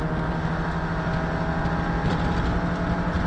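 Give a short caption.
Race car engine heard from inside the cabin, running hard under load.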